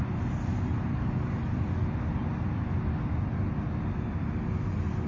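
Steady low rumble of distant road traffic, with a faint steady hum over it.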